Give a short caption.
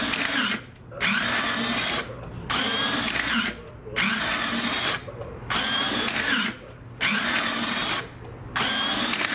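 Electric drive of a GLK Flex-Gear motorcycle landing gear running in short repeated bursts, a drill-like whirring whine whose pitch glides within each burst.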